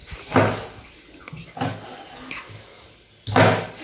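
Kitchen knife chopping tomato on a plastic cutting board: a few separate knocks, the loudest near the end.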